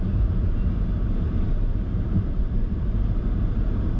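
Steady low rumble of a car driving at road speed, heard from inside the cabin: tyre, road and engine noise, with no distinct events.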